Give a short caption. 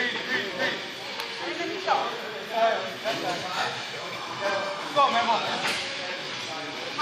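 Busy gym during a workout: indistinct voices and shouts, repeated bursts of hissing noise, and scattered knocks and clanks from barbells and the pull-up rig.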